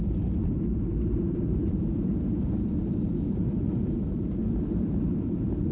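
Boeing 737-800 airliner heard from inside the cabin: a steady low rumble of engines and wheels as it rolls along the runway after landing.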